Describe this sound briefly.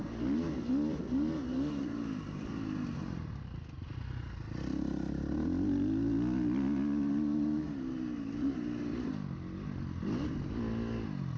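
Four-stroke motocross bike's engine, heard from on the bike, revving up and backing off over and over as it is ridden around a dirt track.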